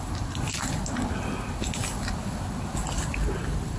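A few faint, scattered small crunches and clicks over a low background rumble, with no steady rhythm.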